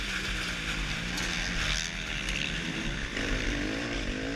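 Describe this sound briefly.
Suzuki motocross bike's engine revving hard, its pitch rising and falling again and again as the throttle opens and shuts, heard from the rider's helmet camera with wind buffeting the microphone.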